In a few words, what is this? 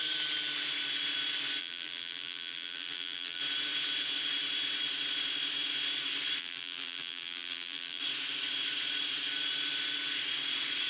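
drone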